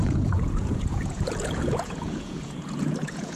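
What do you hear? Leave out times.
Creek water running and trickling.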